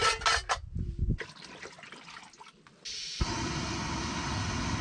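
Water splashing at the shoreline for about a second. Then, about three seconds in, the steady hiss of a canister camp stove burner running under a pot.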